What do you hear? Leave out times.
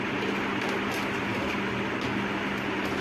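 Plastic and metal parts of an LCD monitor clicking and knocking as it is taken apart by hand.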